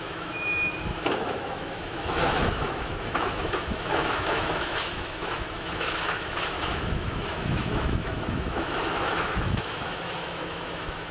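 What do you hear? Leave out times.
Excavator engine running as it demolishes a house, with repeated cracks, knocks and heavy crashing rumbles of walls and debris breaking and falling.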